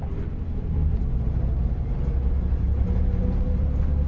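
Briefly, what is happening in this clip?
Scania Omniexpress coach's diesel engine pulling hard under a full-throttle kick-down, heard inside the cab, its pitch rising slowly.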